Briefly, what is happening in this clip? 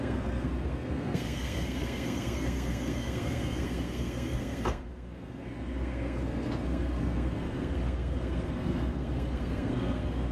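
JR Shikoku KiHa 40 diesel railcar running, heard inside the passenger cabin: a steady diesel engine drone with wheel and rail rumble.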